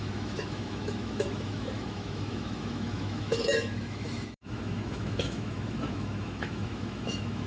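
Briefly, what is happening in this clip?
Kitchen cooking sounds over a steady low hum.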